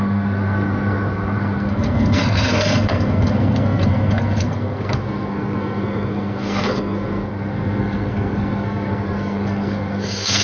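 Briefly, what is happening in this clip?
Microwave oven running with a steady low hum while heating cups of custard pudding.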